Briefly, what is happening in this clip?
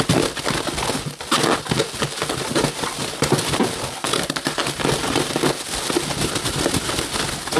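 Air-filled plastic bag holding sweet potato slices and flour being shaken hard.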